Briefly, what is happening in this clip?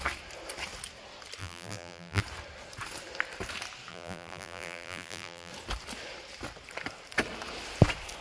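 Footsteps crunching and scuffing over loose stone rubble.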